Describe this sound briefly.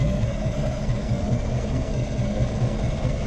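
Radio-controlled off-road car running on sand, its motor and drivetrain making a steady mechanical hum, picked up by the camera mounted on the car.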